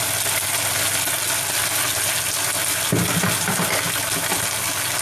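Minced lemongrass and chili sizzling steadily in a little olive oil in a nonstick frying pan, with a few sharper knocks about two and a half and three and a half seconds in.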